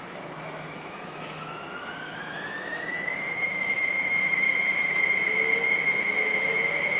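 Traction inverter whine of a Kawasaki-built SP-1900 electric train starting off. A tone climbs over about three seconds, then holds high and steady, over a steady low hum. About five and a half seconds in, a second, lower tone begins to rise as the motors take power.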